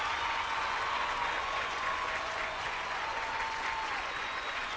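Studio audience and judges applauding: steady clapping throughout, easing off slightly near the end.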